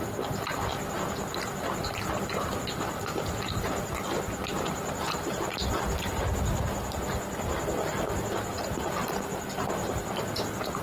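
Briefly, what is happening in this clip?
A person eating mutton curry and luchi by hand: chewing with wet mouth clicks and lip-smacks in an irregular run, mixed with fingers working the curry and tearing the soft fried bread.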